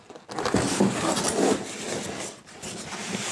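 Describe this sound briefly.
Scraping and rustling of a polystyrene foam packing block being worked out of a cardboard box, in irregular bursts.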